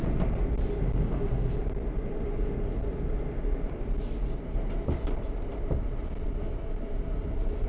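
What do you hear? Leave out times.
R179 subway car running at speed through the tunnel, heard from inside the car: a loud, steady rumble of wheels on rail with a faint steady hum, broken by a few brief high-pitched screeches.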